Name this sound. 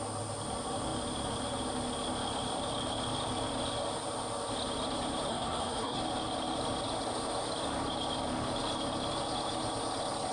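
milling machine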